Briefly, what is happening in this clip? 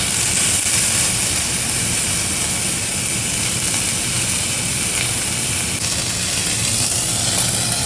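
Skewered liver and vegetable kebabs sizzling on a hot flat griddle pan: a steady frying hiss.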